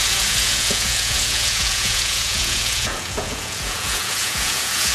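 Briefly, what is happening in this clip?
Beef fajita strips with sliced onions and bell peppers sizzling in hot oil in a nonstick skillet as they are stirred with a silicone spatula: a dense, steady frying hiss.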